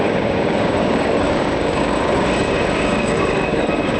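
Military helicopters, an AgustaWestland AW139 and an Aérospatiale Gazelle, flying low: steady rotor and turbine engine noise with a fast pulsing beat.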